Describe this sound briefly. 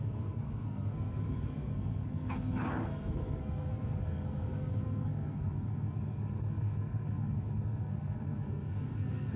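Case CX350B excavator's diesel engine running steadily as the machine swings and travels, with a few sharp clanks spread through the sound.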